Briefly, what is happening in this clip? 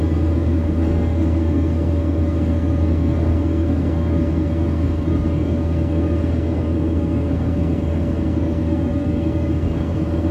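Cabin noise of a Boeing 737-800 in flight, heard from a window seat: its CFM56-7B turbofan engines make a steady, unchanging drone, a deep hum with several steady whining tones above it.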